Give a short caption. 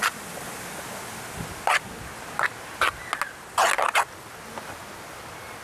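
A utensil clinking and scraping against the side of an aluminium pot as shredded chicken and creamed mushrooms are mixed: sharp, irregular clinks.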